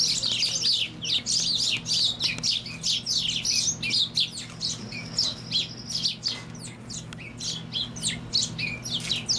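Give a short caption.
A group of house sparrows chirping rapidly and without a break, many short, sharp chirps overlapping, as males flutter and display around one another in spring courtship. A steady low hum runs underneath.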